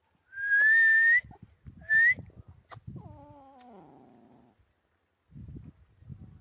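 Injured puppy whimpering: a long thin high whine that rises at the end, a shorter rising whine, then a lower wavering cry that falls in pitch. Low rustling and handling noise in the grass follows.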